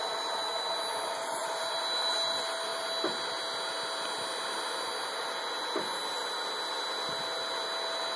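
MakerBot Replicator 5th generation 3D printer running through its start-up routine: a steady hum with a thin steady whine from its fan and motors. Two short taps sound about a third and about two-thirds of the way through.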